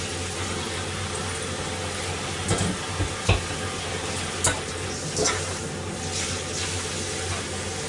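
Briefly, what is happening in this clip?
Hamburger steak frying in a pan, a steady sizzle over a constant low hum, with scattered clinks and knocks of dishes and utensils.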